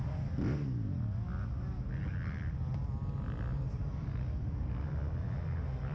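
Off-road motorcycle engine heard from the rider's helmet, running hard with a rise and fall in revs about half a second in, over steady wind buffeting the microphone.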